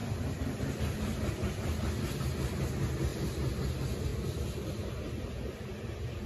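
Loaded coal cars of a freight train rolling past on the rails: a steady low rumble of wheels on track.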